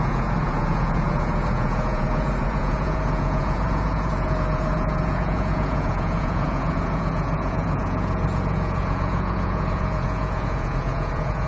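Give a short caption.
Lonking ZL50C wheel loader's diesel engine running steadily as the loader maneuvers slowly at low speed, with a higher tone coming and going over the drone.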